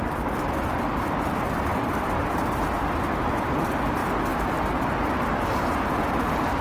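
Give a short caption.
Steady engine and road noise from a vehicle driving through a road tunnel, slowly growing a little louder.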